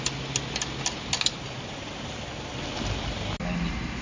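A steady low mechanical hum with a quick run of sharp clicks, about three or four a second, through the first second and a half. About three and a half seconds in, it cuts to a car's cabin with a deeper, louder engine rumble.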